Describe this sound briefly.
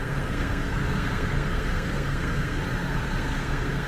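Steady low background rumble.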